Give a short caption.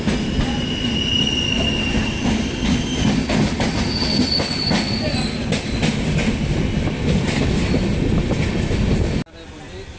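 Moving passenger train heard from an open coach doorway: steady wheel-and-rail rumble and clatter.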